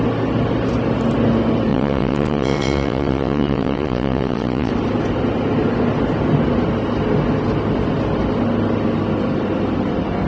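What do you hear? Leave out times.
Engine and road noise of a car driving on a highway, heard inside the cabin.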